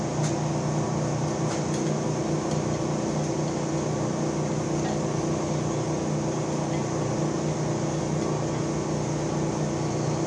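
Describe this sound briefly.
A 1942 Giddings & Lewis Model 25 horizontal boring machine running with a steady hum and a few light clicks.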